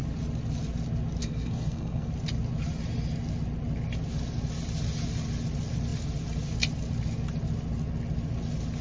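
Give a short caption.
Steady low rumble of a car's idling engine heard inside the cabin, with a few faint clicks from eating and handling food with plastic gloves.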